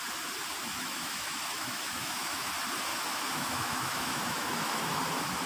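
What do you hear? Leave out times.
Small garden rock waterfall, water splashing steadily down the stones into a shallow pond as an even hiss.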